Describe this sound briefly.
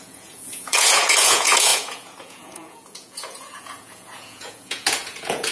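Toy pots being handled by a toddler.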